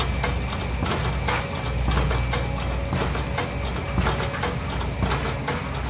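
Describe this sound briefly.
Heavy construction machinery engine running steadily, with a rapid, irregular knocking clatter throughout.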